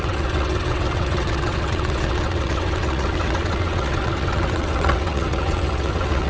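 Engine of a dumper running steadily, with a brief knock about four and a half seconds in.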